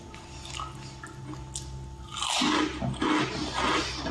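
A crunchy snack chip bitten into about two and a half seconds in, then chewed with repeated crisp crunches, about two a second.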